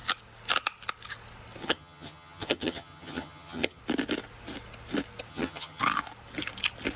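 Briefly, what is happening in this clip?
Close-up crunching of hexagonal ice cubes coated in matcha powder being bitten and chewed.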